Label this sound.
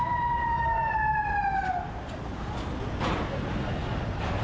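vehicle horn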